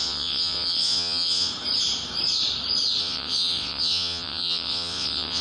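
A bird chirping over and over, about two short, falling chirps a second.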